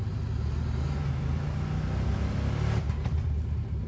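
6x6 ATV's engine running and revving up a little under throttle, with a rising rush of noise that stops abruptly about three seconds in, followed by a few short knocks.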